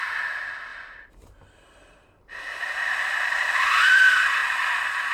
Soundscapes > Nature
Wind whistling. Simulated using an Acme Windmaster.